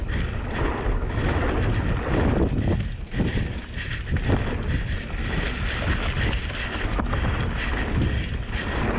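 Wind buffeting the camera microphone over the rolling noise of a Canyon Spectral 29 mountain bike's knobby tyres on a dirt trail, with a few short knocks from bumps.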